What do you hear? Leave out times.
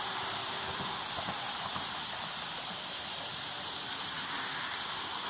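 Steady, high-pitched drone of an insect chorus, running unbroken without a pause.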